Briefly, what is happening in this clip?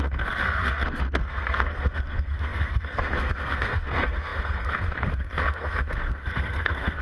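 Cross-country ski gliding and scraping over groomed snow, heard from a camera fixed to the ski: a steady loud rushing hiss with a low rumble and frequent short knocks as the skis strike and push off.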